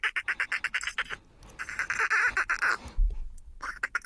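Dolphin chattering: rapid trains of clicking pulses, about ten a second, in three runs of roughly a second each.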